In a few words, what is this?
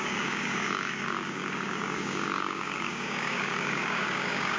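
aircraft engine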